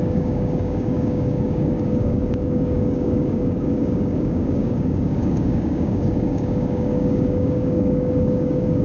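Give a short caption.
Jet airliner cabin noise: the steady loud rush of the engines and airflow heard from a window seat over the wing, with a constant humming tone above the rumble.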